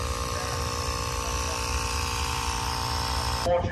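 A steady mechanical hum at an unchanging pitch, with no speech over it, that stops abruptly near the end.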